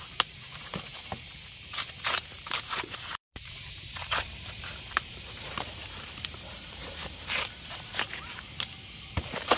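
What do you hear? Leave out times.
Steady high-pitched insect drone, with scattered short rustles and clicks of someone moving and handling things close by.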